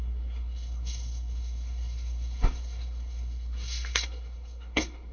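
Plastic salt shaker being opened and shaken, salt pattering out in short hissy spells, with a few light clicks and knocks of the plastic cap and shaker. A steady low hum runs underneath.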